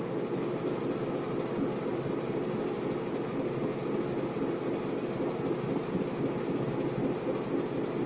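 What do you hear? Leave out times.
Steady low rumbling background noise that stays even throughout, with no distinct events.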